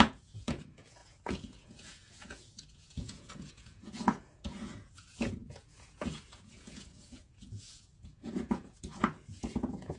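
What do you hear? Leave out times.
Thick white cardstock being folded along its score lines and creased by hand: irregular crisp paper crackles and taps.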